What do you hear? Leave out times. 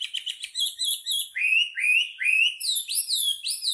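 Chinese hwamei (Garrulax canorus) singing loudly in long, dense rolling phrases of fast sweeping whistles and rapid trills, broken by a few short pauses.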